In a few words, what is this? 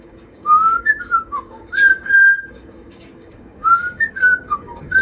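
parrot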